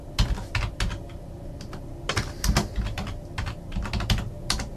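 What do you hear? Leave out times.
Typing on a computer keyboard: scattered, irregular key clicks.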